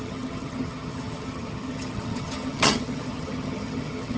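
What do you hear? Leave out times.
Dishes and kitchen utensils knocking and clinking as they are handled at a kitchen counter, a handful of short sharp knocks.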